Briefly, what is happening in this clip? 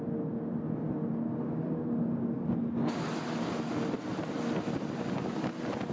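Heavy farm machinery used in corn silage harvesting, running steadily with a constant engine hum under a dense mechanical noise.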